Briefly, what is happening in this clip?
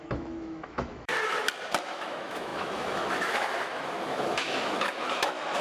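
Skateboard wheels rolling on concrete.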